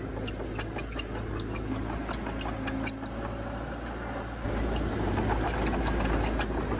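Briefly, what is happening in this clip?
Diesel engine of heavy earthmoving machinery running steadily, with a dense clatter of small clicks throughout.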